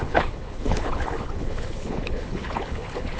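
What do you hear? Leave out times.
Water splashing and sloshing at the edge of a rock bank as a hooked blue catfish is brought in to be landed, with scattered knocks and rustles over a low wind rumble on the microphone.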